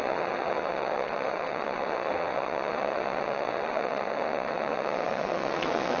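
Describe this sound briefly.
Steady hum and hiss of an underground railway platform with a TGV EuroDuplex standing at it, with faint steady high whines over the noise.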